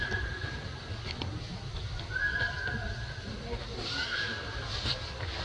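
Three faint, drawn-out macaque calls, each under a second and held at an even pitch, spaced a couple of seconds apart, with a few light rustling clicks between them.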